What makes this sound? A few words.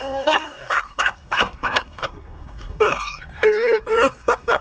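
laughter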